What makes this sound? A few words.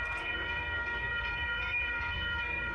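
train horn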